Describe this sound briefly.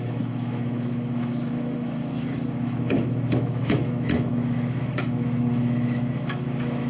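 Metal pipe clamp being cranked tight on a timber purlin, with a few sharp clicks and knocks of the clamp and wood.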